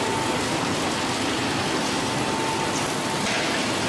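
Automatic PET bottle water production line running: a steady, dense machine noise with hiss, and a constant mid-pitched whine over it.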